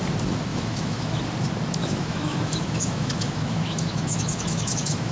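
Short high bird chirps, a quick run of them about three and a half seconds in, over a steady low background hum.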